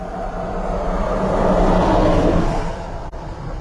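A road vehicle passing by: its engine and tyre noise swells to a peak about two seconds in, then fades away.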